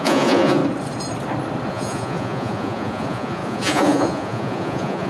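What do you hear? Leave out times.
Steel Leyman truck liftgate being handled: the diamond-plate platform is folded and moved with several loud metal clanks.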